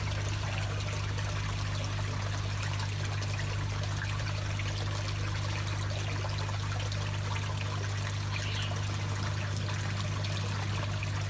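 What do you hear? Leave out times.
Water trickling steadily into a small koi pond, over a constant low hum, with a few short high chirps now and then.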